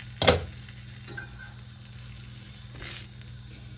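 Glass frying-pan lid set down with a sharp clatter about half a second in, over the faint sizzle of lavash frying in a cast-iron pan. A second, softer clatter a little after two and a half seconds in.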